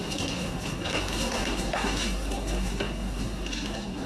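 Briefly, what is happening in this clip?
Clear plastic gerbil exercise ball rolling over ceramic floor tiles: a run of quiet clicks and rattles.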